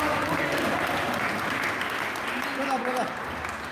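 Congregation clapping, a round of applause that slowly fades away.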